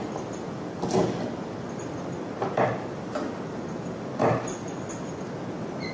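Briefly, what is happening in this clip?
Kitchen knife chopping a bundle of green beans on a thick round wooden chopping board.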